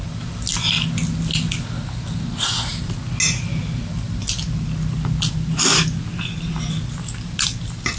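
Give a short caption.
A person chewing and eating soft food, with irregular wet mouth clicks and smacks, and now and then a fork touching the plate.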